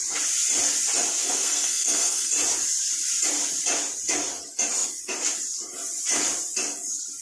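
A spatula scraping and knocking against a metal kadai about twice a second as onions are stirred while frying in oil, over a steady sizzle.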